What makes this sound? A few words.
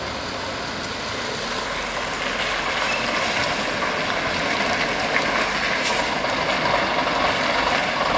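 truck engine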